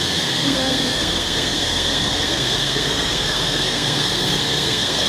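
A steady, high-pitched drone of insects, unbroken throughout.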